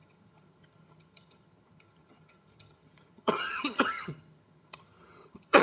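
A man coughing hard in two fits, the first about three seconds in and the second right at the end, as the sharp sting of fermented skate catches in his throat.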